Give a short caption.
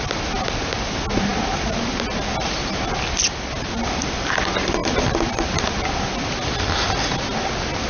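Crickets chirring steadily in high pitch.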